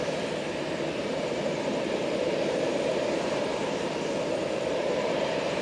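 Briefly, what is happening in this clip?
Jet airliner engines running steadily at low taxi thrust, an even rushing hum with no rise or fall.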